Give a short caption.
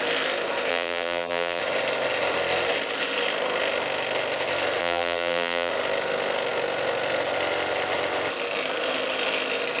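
Electric scroll saw running, its straight-up blade stroking up and down as it cuts wood: a loud, steady mechanical buzz whose pitch shifts a little as the cut loads the motor.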